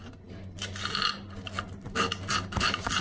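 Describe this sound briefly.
Kitchen knife chopping green chillies on a wooden cutting board: a few separate groups of cuts.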